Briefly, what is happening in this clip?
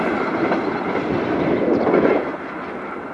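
Passenger train hauled by a red SBB Cargo electric locomotive passing through the station at speed: a loud rush of wheels on rail with rapid clickety-clack over the rail joints.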